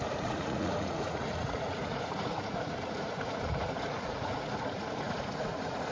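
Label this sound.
pump discharge water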